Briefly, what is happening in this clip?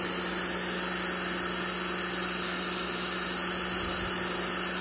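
Pressure washer running steadily, its high-pressure jet hissing against the hull of a canoe as it strips the grime from the weathered paint, with a steady machine hum underneath.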